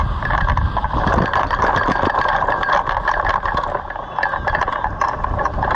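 Wind rumbling on the microphone of a camera mounted on a hang glider, easing off about a second in, with many quick clicks and rattles from the glider as it is carried across the sand.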